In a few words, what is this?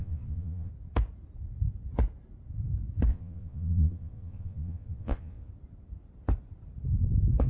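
hammer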